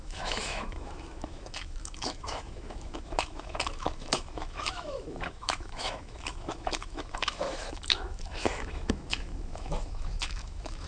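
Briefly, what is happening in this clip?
Close-miked chewing of a mouthful of rice and catfish.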